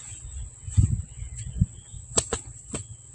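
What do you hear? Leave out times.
Steady, high-pitched drone of forest insects.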